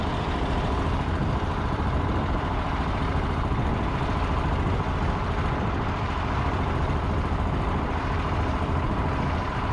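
Small fishing boat's engine running steadily while under way to a new spot: a continuous low rumble with a faint constant hum on top.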